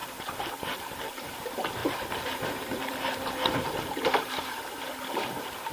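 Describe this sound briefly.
Log flume boat floating along its water channel: water trickling and lapping around the hull.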